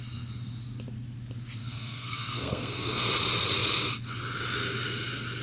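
Bernese Mountain Dog snoring in its sleep: one long snoring breath starts about one and a half seconds in, grows louder and stops suddenly, followed by a softer breath.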